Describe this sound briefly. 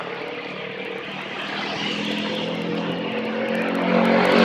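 Road traffic: motorcycles and cars passing close by, their engines swelling and fading one after another.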